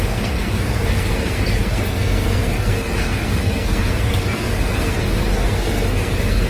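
Aquarium filtration running: a steady trickle and bubble of water over a low, constant hum from the pump.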